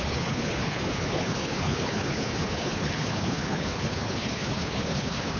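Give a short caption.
Heavy North Sea storm waves breaking against and over a stone harbour pier: a continuous rush of surf and spray that holds steady throughout. Strong wind blows through it.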